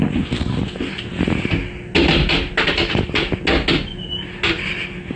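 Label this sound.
cat paws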